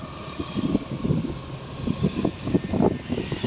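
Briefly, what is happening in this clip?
Motorcycle engine running while riding.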